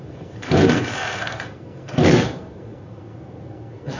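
Gasoline chainsaw's recoil starter cord pulled three times, each pull a short rasp, the first the longest. The engine does not catch between pulls.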